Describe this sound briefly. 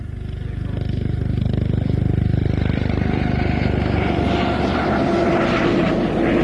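Eurocopter AS365 Dauphin helicopter flying by, its rotor beating and its turbines whining.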